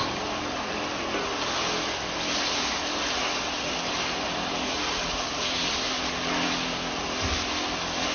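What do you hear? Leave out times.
Chilli and rendang spice paste frying in hot oil in a large wok, a steady sizzle as it is stirred with a wooden spatula, with a steady low hum underneath.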